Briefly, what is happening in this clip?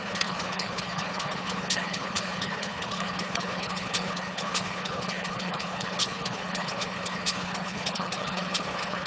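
GE CW40-8 diesel-electric locomotive idling: its V16 diesel runs with a steady drone and frequent sharp clicks.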